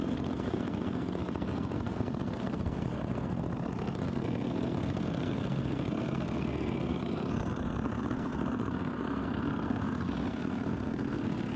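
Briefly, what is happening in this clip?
Several vintage PM Canadien two-stroke chainsaws running at idle together.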